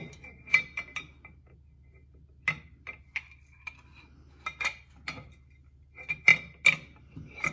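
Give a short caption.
Metal and polymer parts of a Hi-Point 995TS carbine clicking and clacking as they are handled and fitted on a table.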